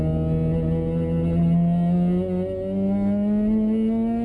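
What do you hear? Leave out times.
Mazda RX-7's rotary engine heard from inside the cabin under hard acceleration.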